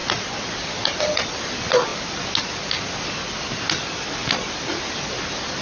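About eight sharp, short clicks at uneven intervals over an otherwise near-silent room.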